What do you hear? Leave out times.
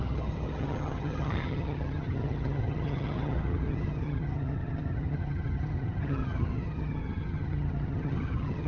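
Motorcycle engine running under a steady rush of wind noise, its pitch falling and rising several times as the bike slows for hairpin bends and pulls away again.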